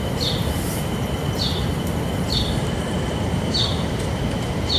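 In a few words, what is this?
animal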